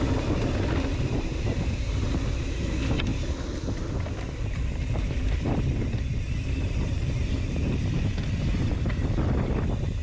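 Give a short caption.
Mountain bike riding fast down a rough, rocky trail: wind rushing over the camera microphone, tyres rumbling over dirt and rock, and the bike rattling, with a few sharper knocks from hits on the rocks.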